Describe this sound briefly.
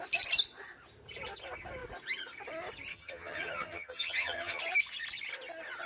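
A flock of budgerigars chattering, with many overlapping warbling calls and sharp squawks.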